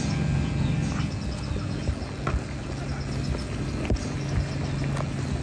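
Low steady electrical hum from a microwave-transformer-driven induction coil, dropping out for a couple of seconds. About four seconds in there is one sharp metal clank as the frying pan is set back down on the coil.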